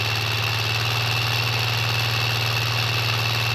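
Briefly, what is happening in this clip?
Engine sound imitating a Detroit Diesel 4-71 idling, coming from a LEGO model engine.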